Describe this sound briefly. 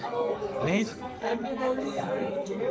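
Overlapping voices: several people talking at once in a steady chatter.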